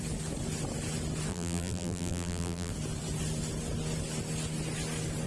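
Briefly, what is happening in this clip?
A river boat's motor runs at a steady cruising speed, a constant humming note, with wind buffeting the microphone and water rushing past.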